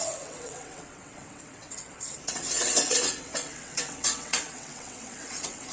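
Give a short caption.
Prawn curry sizzling and simmering in a steel kadai over a gas flame, with a scatter of sharp metal clanks and clinks from the pan and its steel lid.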